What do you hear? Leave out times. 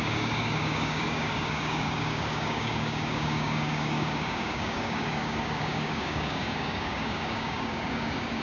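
A boat's engine running steadily with a low, even hum under a continuous rushing noise while the boat is under way.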